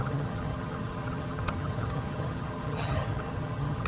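Steady electrical hum and buzz in the recording, with a few faint sharp clicks, one about halfway through and a quick pair near the end.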